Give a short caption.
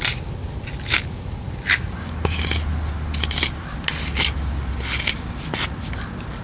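Pomegranate seeds being pried from the rind by hand and falling into a bowl.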